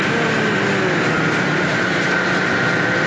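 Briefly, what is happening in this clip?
Factory machinery with rollers and gears running steadily: a loud, constant mechanical din with a steady high whine, a low hum and fast, even clatter.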